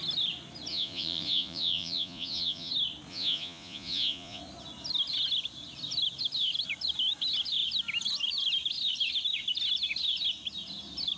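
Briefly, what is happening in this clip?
Several caged kecial kuning, small white-eyes, chirping together in a continuous, busy chorus of short, rapid, high-pitched notes.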